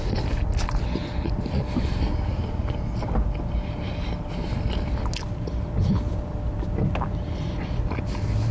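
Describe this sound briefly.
Close-miked eating of Popeyes fried chicken and fries.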